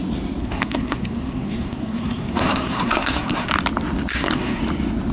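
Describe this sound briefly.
Plastic packaging crinkling and rustling as hands handle a small camera in a clear plastic case. Scattered small clicks.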